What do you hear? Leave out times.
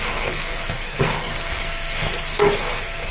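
Shrimp stir-frying with garlic and chilli in a nonstick frying pan: a steady sizzle.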